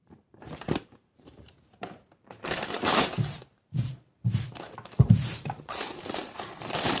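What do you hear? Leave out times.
A small cardboard toy box being handled and opened, with irregular rustling, scraping and tearing of the cardboard.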